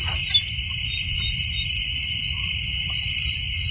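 Steady, high-pitched chorus of crickets and other night insects in the forest, with a faint tick about half a second in.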